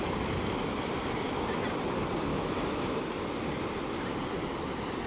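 Ocean surf breaking and washing up the beach, a steady rushing noise with a low rumble underneath.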